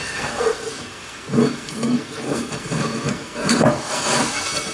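Risen bread dough being worked loose and lifted out of a glass bowl by hand: soft rubbing and scraping against the glass, with one sharp knock about three and a half seconds in.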